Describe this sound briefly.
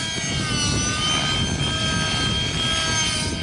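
Model helicopter flying aerobatics: a loud, high engine-and-rotor whine whose pitch keeps gliding up and down as it manoeuvres.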